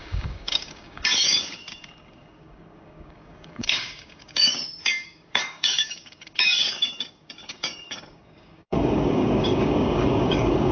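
Steel plow-teeth blades clinking and knocking against one another and the concrete as they are handled, a string of separate ringing metal clinks. About eight and a half seconds in it changes abruptly to the steady, loud roar of a blown coal forge fire.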